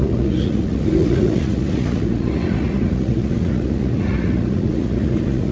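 Steady low hum of room tone, with a faint, brief murmur about half a second in and another past the middle.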